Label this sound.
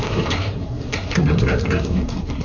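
wind noise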